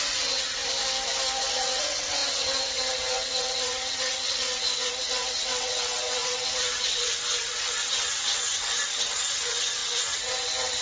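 Corded angle grinder with an 80-grit flap-disc sander running and sanding painted carved wood: a steady motor whine over the hiss of the abrasive scuffing the surface.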